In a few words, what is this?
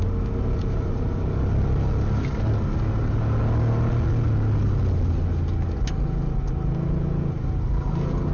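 car engine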